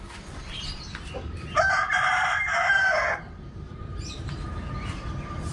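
A rooster crowing once, about two seconds in, a single call lasting about a second and a half.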